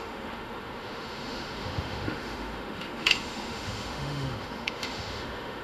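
A few small clicks and light knocks from a semi-automatic bug telegraph key being handled and turned around on its mat, over a quiet room background, with one sharper click about three seconds in.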